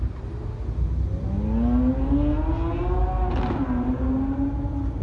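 Lamborghini engine accelerating hard, its note climbing steadily, then dropping sharply at an upshift about three and a half seconds in before pulling on again.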